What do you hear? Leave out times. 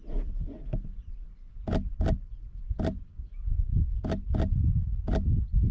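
Wind buffeting the microphone with a low, uneven rumble, broken by about eight sharp clicks, some in quick pairs.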